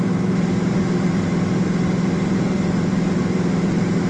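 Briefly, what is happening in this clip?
Steady in-flight drone of a Cessna P210 Centurion's turbocharged six-cylinder engine and propeller, heard inside the cabin: an unchanging low hum with several even tones over a wash of noise.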